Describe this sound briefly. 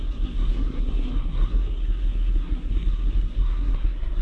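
Honda Grom's small 125cc single-cylinder engine running at low road speed as the bike rolls along, with a steady low rumble of wind on the microphone.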